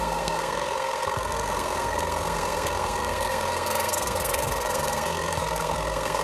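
Small electric motor of a powered dental-cleaning device running with a steady buzz while held in the mouth.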